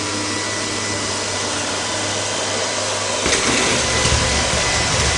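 LG CordZero R9 robot vacuum running with a steady whine of its motor while it drives across a tile floor. About three and a half seconds in it gets louder and rougher, with a low rumble and scattered clicks.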